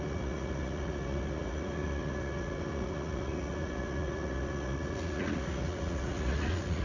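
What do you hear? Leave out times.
Inside a JR West 123-series electric railcar at a standstill: the steady hum and whine of its onboard electrical equipment.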